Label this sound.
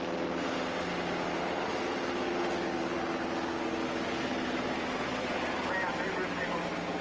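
helicopter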